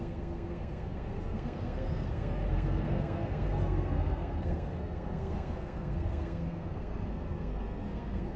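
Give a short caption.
Scania K230UB Euro 4 city bus heard from inside the saloon.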